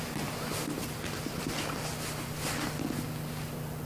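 Bare feet and bodies shifting on a grappling mat: a handful of short, soft thumps and scuffs, the strongest about a third of a second in, over a steady low hum.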